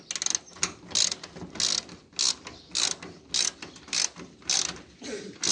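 Hand socket ratchet wrench tightening a nut onto a bolt. The ratchet clicks in short bursts about twice a second as the handle swings back and forth.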